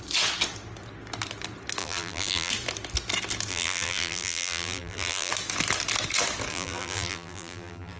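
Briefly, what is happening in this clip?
Foil Pokémon booster pack wrapper being handled and torn open by hand, crinkling and tearing. It starts with a few scattered crackles.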